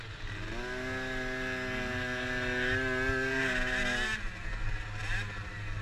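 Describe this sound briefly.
A youth dirt bike's engine heard from on board, revving up and falling back again and again with throttle and gear changes.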